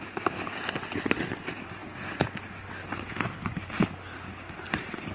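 A small dog's paws and claws scratching, scraping and knocking at a sled lying on snow, in irregular bursts with a few sharper knocks.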